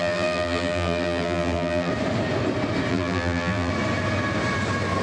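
Double-stack container cars of a freight train rolling past at speed: a loud, steady rumble of wheels on rail with a sustained high ringing tone over it.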